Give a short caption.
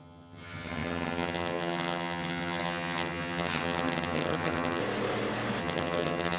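Reciprocating saw (sawzall) cutting through metal wall siding, running steadily.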